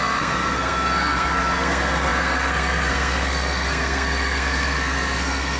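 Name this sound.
lathe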